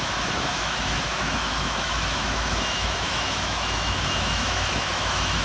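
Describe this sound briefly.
Airbus A330 jet engines running loud and steady close by as the aircraft taxis on snow, with a high whine.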